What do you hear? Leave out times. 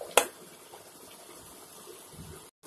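Spiced vegetables sizzling quietly on a tawa.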